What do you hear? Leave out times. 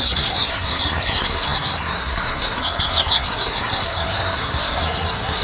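Steady low rumble and hiss of a Boeing 737-800's CFM56-7B jet engines at low power as the airliner lines up on the runway.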